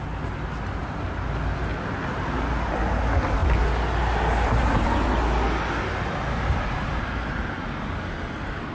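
A motor vehicle driving past: tyre and engine noise with a low rumble that builds, peaks about three and a half to four and a half seconds in, then fades away.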